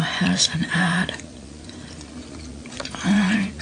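Close-miked gum chewing, with short hummed vocal sounds from a woman in about the first second and again briefly near the end.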